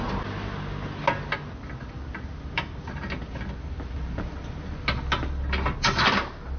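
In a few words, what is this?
impact wrench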